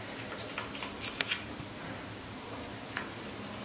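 Knife cutting through set coconut burfi in a stainless steel tray: faint scraping with light clicks of the blade, several about a second in and one more near the end.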